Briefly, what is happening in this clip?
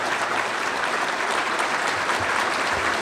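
Large banquet audience applauding steadily, a dense even clapping that runs on without a break.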